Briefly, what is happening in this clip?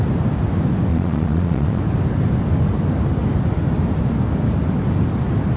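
Pink noise: a steady, unchanging rushing hiss, heaviest in the low end and thinning toward the highs.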